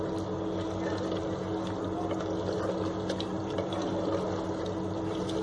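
Chicken frying in oil with ginger-garlic paste in a clay handi, sizzling and crackling as a spatula stirs and scrapes it around the pot. A steady low hum runs underneath.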